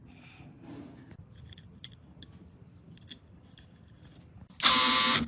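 Cordless screwdriver motor running in two short bursts, about four and a half seconds in and again near the end, driving Phillips screws into a circular saw's blade-guard housing. Before that, faint clicks of small metal parts being fitted by hand.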